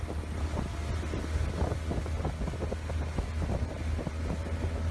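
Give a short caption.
Motorboat engine running steadily under way, a deep low drone.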